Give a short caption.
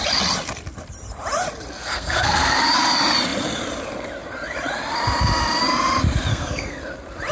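FTX Outlaw RC buggy's electric motor whining up and down in pitch again and again as the buggy accelerates, brakes and turns. A low rumble swells and fades at times.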